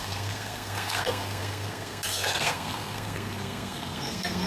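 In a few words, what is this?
frying food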